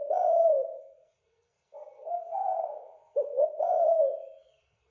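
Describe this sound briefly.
Spotted dove cooing.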